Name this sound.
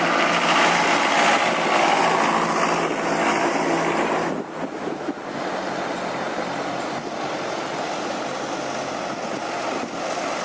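tractor engine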